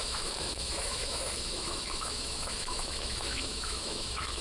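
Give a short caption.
Close-up biting and chewing of a crispy deep-fried chicken drumstick: irregular small crunches and crackles of the fried coating, scattered throughout.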